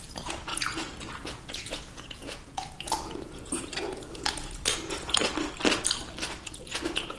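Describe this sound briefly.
Close-miked biting and chewing of red grapes by two people: a continuous run of small crunches and clicks.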